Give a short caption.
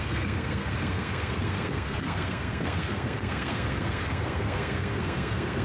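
Loaded BNSF coal train rolling along: a steady low rumble of the cars.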